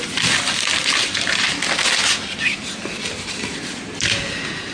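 Crinkling and rustling as a folded printed cross-stitch canvas is handled and opened out by hand, busiest in the first two seconds or so, with one sharp crackle about four seconds in.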